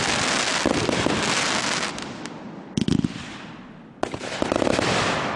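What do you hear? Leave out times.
Aerial fireworks going off in rapid volleys: many sharp pops and bangs with crackling.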